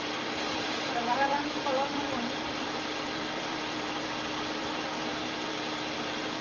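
Steady whooshing with a low hum from a kitchen range hood fan running over the stove. Faint talking comes through about a second in.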